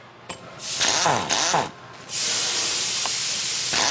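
Power driver with a socket running nuts down onto the bolts of a bolt solid plate conveyor belt fastener, tightening them. There is a short run about a second in, then a longer steady run from about two seconds in.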